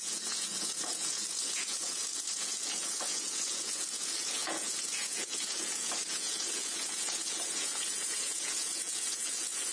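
Oil sizzling steadily in an appam pan as stuffed sabudana kachori balls shallow-fry in its cups, with a few faint knocks as they are set down.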